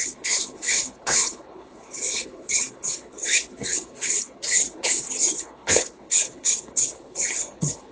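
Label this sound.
spatula scraping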